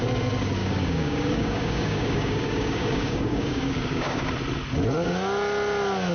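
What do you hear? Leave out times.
Lancia Stratos rally car's engine blipped repeatedly at low speed. Each blip rises and falls in pitch, with a lumpy low-speed running note in between.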